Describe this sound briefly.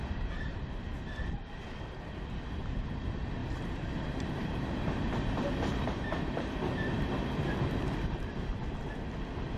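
Coal train's hopper cars rolling past on the rails: a steady rumble and clatter of wheels.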